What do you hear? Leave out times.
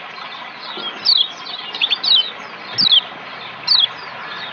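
Kecial kuning (yellow white-eye, Zosterops) giving rapid 'ciak' chirps, each a short falling note, in quick bursts over a steady rush of running water.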